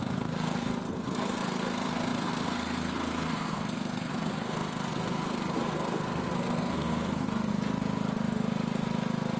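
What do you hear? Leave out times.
Small engine of a Kubota tracked mini dump truck running steadily as the machine drives slowly over rough ground.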